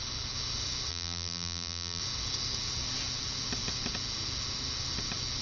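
Steady hiss of the recording's microphone and background noise, with a thin high whine and a low hum under it. A few faint clicks come about three to four seconds in, and one more near the end.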